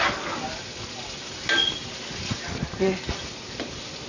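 Spoon scraping and scooping cooked minced-meat filling out of a nonstick pot, with one sharp clink of the spoon against the pot under two seconds in and a few lighter knocks later.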